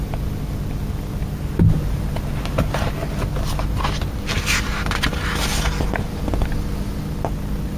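Paperback book being handled: a single sharp thump about two seconds in, then paper rustling and sliding with scattered light clicks as the cover is opened and the pages are turned, and one more click near the end.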